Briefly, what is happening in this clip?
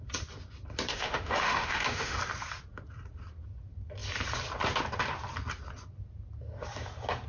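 Pages of a hardcover textbook riffled and turned by hand: five bouts of paper rustling with sharp page flicks, with short pauses between them.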